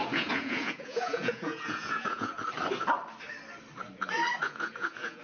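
A small dog making high-pitched sounds as it plays at a man's arm, mixed with the man laughing and chuckling.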